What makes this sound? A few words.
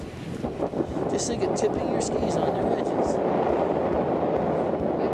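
wind noise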